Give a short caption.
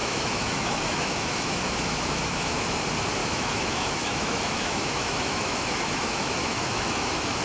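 Heavy rain pouring down onto a wet paved street, a dense, steady hiss that does not let up.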